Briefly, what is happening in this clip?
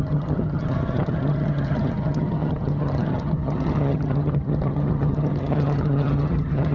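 Rotax kart's two-stroke engine heard onboard at speed, its pitch climbing and dropping as the kart accelerates down straights and slows for corners, with wind buffeting the microphone.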